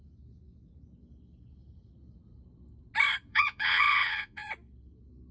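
A junglefowl rooster crows once, about three seconds in: two short notes, a long middle note and a clipped final note, about a second and a half in all.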